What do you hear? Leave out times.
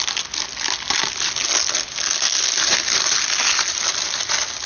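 Plastic shrink wrap being torn and peeled off a Blu-ray case.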